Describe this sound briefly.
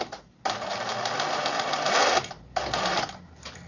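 Singer 20U semi-industrial zigzag sewing machine stitching a felt appliqué in three runs.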